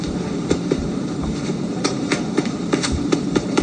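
Stylus tapping and ticking on a tablet screen during handwriting: irregular sharp clicks, a few a second.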